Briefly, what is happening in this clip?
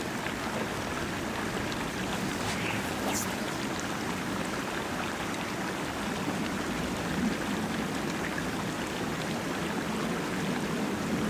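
Steady rushing, water-like noise of small waves washing among the rocks of a lakeshore.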